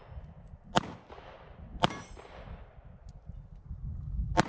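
Three pistol shots from a Diamondback DB9 9mm subcompact pistol, sharp cracks with the second coming about a second after the first and the third about two and a half seconds later.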